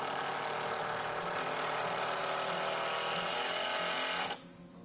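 Power drill running steadily in the wooden frame of a solar-panel rack, then cutting off suddenly about four and a half seconds in.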